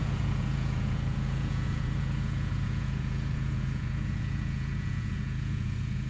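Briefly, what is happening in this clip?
Scag Tiger Cat zero-turn mower running steadily while cutting grass, its engine sound fading gradually as the mower moves off across the lawn.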